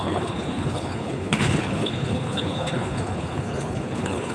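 A volleyball struck once by hand, a sharp slap about one and a half seconds in, over the steady background noise of a large indoor sports hall.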